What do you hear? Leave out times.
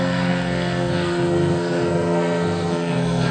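DLE 111 twin-cylinder two-stroke gas engine of a large RC Yak aerobatic plane in flight, running steadily.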